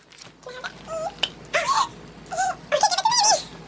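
A run of about five short, high-pitched whimpering cries, each rising and falling in pitch.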